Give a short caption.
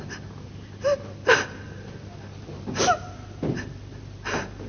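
A woman's short, sharp gasps and sobbing breaths in distress, about six of them, some catching into a brief cry.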